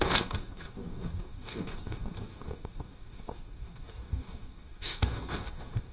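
Siberian husky puppy scuffling with a plastic frisbee on a rug: irregular scrapes, rustles and light knocks of the frisbee and paws, with a louder scrape about five seconds in.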